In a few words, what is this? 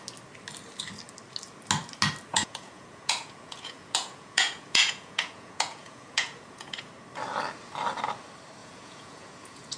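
spoon and bowl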